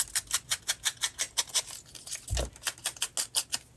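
Ink blending tool dabbed rapidly on an ink pad and onto a paper flower: a run of light, quick taps, about six a second. The tapping pauses a little past halfway, where there is one duller knock, then picks up again.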